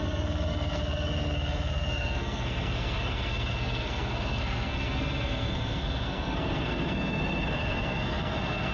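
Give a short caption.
Smalley mini digger's engine running steadily under load as the machine digs.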